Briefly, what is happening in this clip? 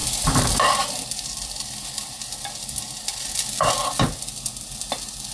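Shiitake mushroom patties sizzling in oil in a frying pan.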